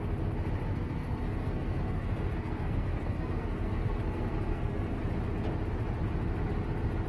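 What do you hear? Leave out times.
Heavy vehicle engine running steadily at idle during crane loading of a cable drum.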